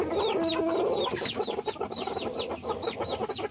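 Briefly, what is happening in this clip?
Several chickens clucking in quick, short calls.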